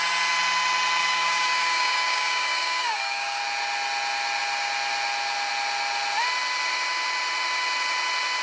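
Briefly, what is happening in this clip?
Husqvarna 536Li XP cordless chainsaw's brushless motor and chain running free, not cutting.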